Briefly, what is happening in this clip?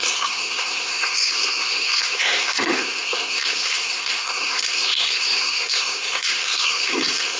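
A person chewing and biting on pork trotter and rice eaten by hand, with short irregular clicks and smacks of mouth and teeth. Under it runs a steady high-pitched background hum.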